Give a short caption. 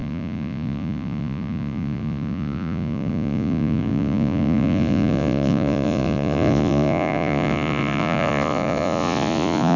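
Briggs & Stratton Animal kart engines, small four-stroke singles, running as karts lap past.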